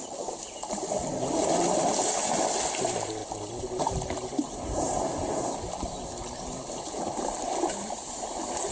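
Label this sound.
water splashing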